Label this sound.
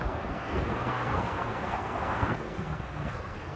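wind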